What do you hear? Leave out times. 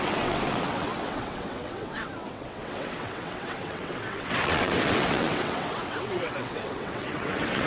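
Small Mediterranean waves breaking on a sandy beach.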